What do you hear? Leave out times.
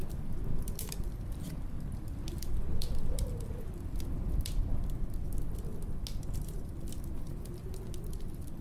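Fireplace fire crackling with frequent sharp pops, over a low storm wind that rises and falls in pitch and strength.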